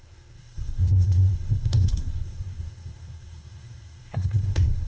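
A few faint keystrokes on a computer keyboard, sharp clicks about two seconds in and again near the end, over a low rumble.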